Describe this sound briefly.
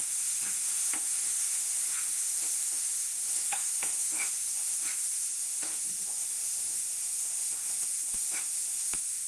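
Boiled chickpeas sizzling in hot oil in a nonstick pan, a steady high sizzle that jumps up as they go in, with scattered clicks and scrapes of the spatula as they are stirred.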